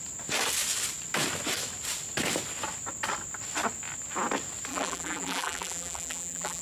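A steady high-pitched insect drone, with irregular short rasping strokes and rustles as a stainless-steel Super King egrek on a long pole hooks and slices into oil palm frond stalks.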